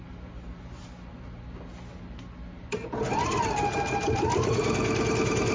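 Electric sewing machine starting with a click a little over halfway through, then running steadily as it stitches a seam through pinned quilt fabric. Its motor whine shifts in pitch as the speed changes, then holds steady.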